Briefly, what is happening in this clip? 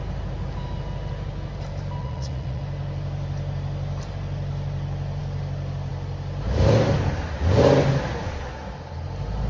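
BMW X5 engine idling just after a cold start, heard at the exhaust tips.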